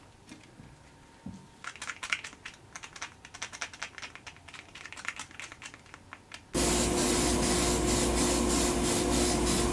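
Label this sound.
airbrush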